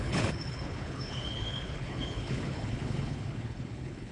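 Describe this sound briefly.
City street traffic: motorbikes and scooters riding past with a steady low engine hum.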